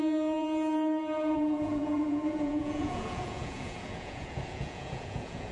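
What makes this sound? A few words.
train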